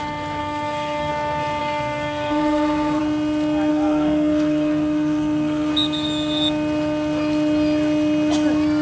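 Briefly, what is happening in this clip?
Several ship and boat horns sounding together in long, steady, overlapping blasts at different pitches.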